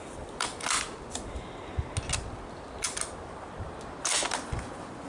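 Bolt action of a Mauser Karabiner 98k rifle being worked by hand: a series of sharp metallic clicks and clacks, several in close pairs.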